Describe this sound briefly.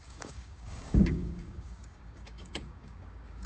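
Light metallic jangling and clicking as the cab of an old pickup is worked on.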